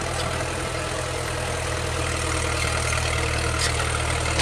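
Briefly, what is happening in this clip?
Caterpillar D4C crawler bulldozer's diesel engine running steadily as it pushes earth, growing gradually louder as the machine approaches.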